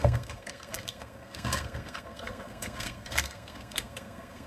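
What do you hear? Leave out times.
Cooked mussels being stirred in a stainless steel pot: their shells clatter irregularly against each other and the pot, with a few heavier knocks. A faint steady hum runs underneath.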